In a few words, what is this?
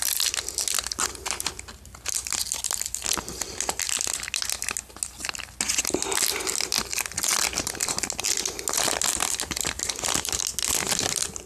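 card pack wrapper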